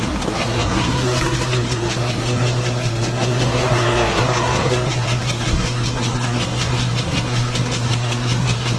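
2001 GMC Sierra's 4.8-litre V8 idling with a rapid, even tick, which the owner believes is a lifter and timing chain on a high-mileage engine. A short rush of noise comes partway through.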